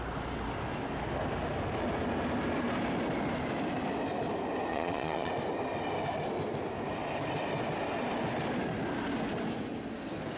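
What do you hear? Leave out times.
A pair of British Rail Class 37 diesel locomotives with English Electric engines approaching on a track inspection train.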